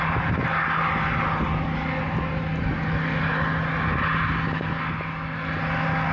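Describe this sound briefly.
Hovercraft engine and propeller droning steadily, with a constant low hum that holds one pitch.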